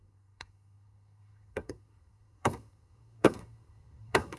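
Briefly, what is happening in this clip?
An axe repeatedly striking a used metal diesel fuel filter canister lying on a steel sheet, in an attempt to split the canister open.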